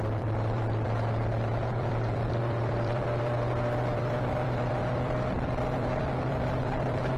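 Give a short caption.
A 1959 Daimler Ferret armoured scout car's Rolls-Royce B60 straight-six petrol engine running loud and steady on the move, its note slowly rising as it pulls along.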